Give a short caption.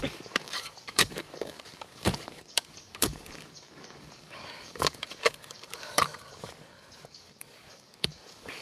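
A small metal shovel digging into dry, stony soil: irregular sharp strikes and scrapes of the blade against earth and grit.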